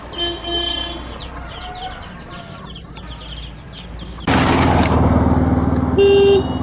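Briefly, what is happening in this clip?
Outdoor ambience of many small birds chirping.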